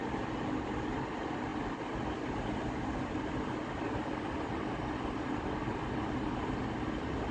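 Class 150 Sprinter diesel multiple unit's underfloor diesel engines running steadily at low revs, a constant low engine note with no revving.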